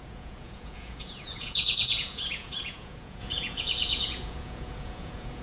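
House wren singing: two quick phrases of rapid trills mixed with short falling notes, the first starting about a second in, the second just after it and a little shorter.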